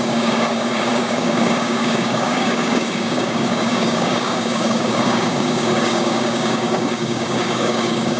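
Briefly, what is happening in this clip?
Sikorsky S-76B twin-turbine helicopter running loud overhead while hovering and lifting a slung load, with a steady low hum under the rotor noise.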